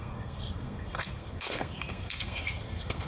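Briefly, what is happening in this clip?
Quartzite hammerstone striking and abrading the edge of an Edwards chert biface.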